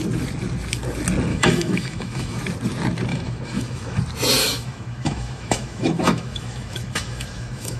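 Sparse clicks and knocks of a hand tool driving in and tightening the Torx screws of a car door's crash sensor, with a sharp click about one and a half seconds in and a brief hiss near the middle.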